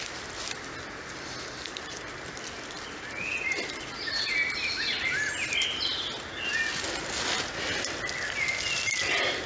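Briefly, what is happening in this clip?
Songbirds calling on and off, with intermittent rustling, patting and soft knocks as wet clay mixed with dry grass is worked and pressed by hand against logs.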